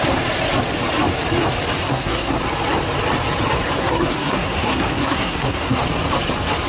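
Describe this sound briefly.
Southern Railway Q1 0-6-0 steam locomotive starting away with a train: a steady hiss of steam.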